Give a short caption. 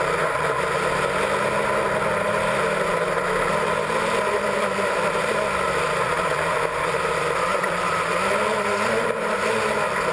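Quadcopter drone's motors and propellers running in flight, a steady buzzing whine whose pitch wavers slightly up and down as the motors adjust speed.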